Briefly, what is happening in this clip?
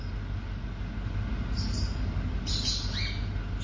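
Baby plantain squirrel (coconut squirrel) squeaking as it is fed from a syringe.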